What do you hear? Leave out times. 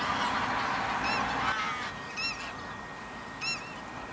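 A large flock of greylag geese honking.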